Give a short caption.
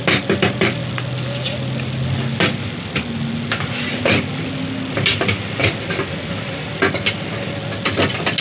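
Irregular light knocks and clicks of wooden chair-back parts being handled at the bench, about fifteen strikes spread out.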